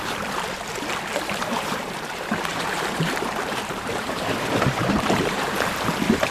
Hengam Island, Hormozgan Province, Unnamed Road, Iran - The sea is Rising in Hengam island
It was full moon night in a remote area in Hengam Island. The sea was rising because of the tide.
شهرستان قشم, استان هرمزگان, ایران, 13 December 2019, ~22:00